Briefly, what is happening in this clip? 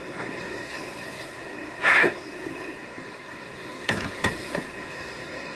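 Footsteps crunching on dry leaf litter along a forest trail.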